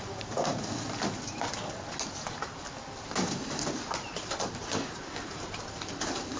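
Footsteps on a hard floor: a run of sharp, irregular taps, about one or two a second, over a faint steady hiss.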